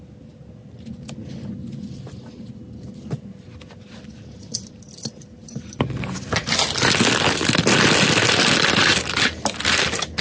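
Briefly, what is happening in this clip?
Packaging being torn open and crumpled by hand: a few light clicks of handling.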